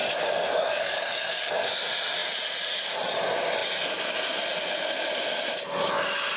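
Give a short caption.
Vacuum cleaner running, sucking coffee grounds out of the grinder's doser chute.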